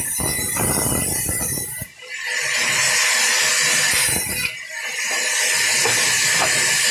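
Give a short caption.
Sawmill saw running and cutting teak planks fed along its table, a steady loud hiss of blade through wood.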